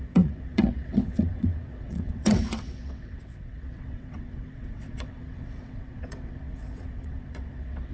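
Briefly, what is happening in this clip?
Hand tools clicking and clinking on metal as a zip tie is cut and a wrench loosens a brake line fitting.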